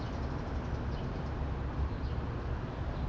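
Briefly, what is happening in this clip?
Steady low rumble of road traffic.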